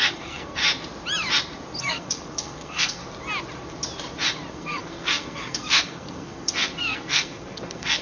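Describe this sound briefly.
A busy chorus of birds calling, with many short, harsh calls overlapping.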